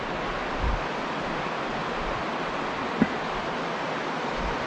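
Steady rush of a mountain creek's flowing water, with a single soft thump about three seconds in.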